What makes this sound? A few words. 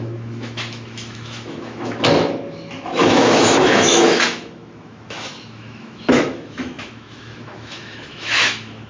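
cordless drill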